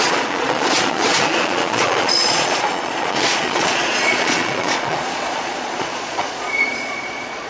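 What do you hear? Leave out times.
Korail Bundang Line electric multiple unit rolling past close by.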